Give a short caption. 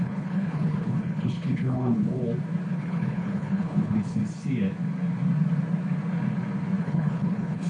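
Golf broadcast audio from a television speaker: faint commentary in a few short phrases over a steady low hum.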